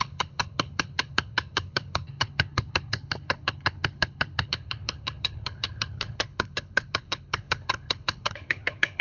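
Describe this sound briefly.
Handsaw cutting a row of kerfs into a dense ebony handle blank.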